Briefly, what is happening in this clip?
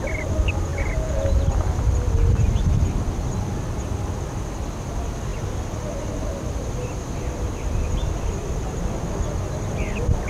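Outdoor hillside ambience: a steady high drone of insects such as crickets, over a low rumble of wind on the microphone, with a few short high chirps.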